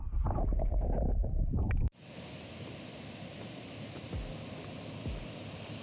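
Water churning and sloshing, heard muffled underwater, loud and low, as a bass is released by hand; it cuts off suddenly about one and a half seconds in to the steady rush of a waterfall pouring into the reservoir, with a few soft low thumps.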